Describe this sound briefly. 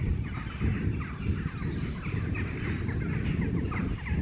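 Birds calling over a steady low rumble.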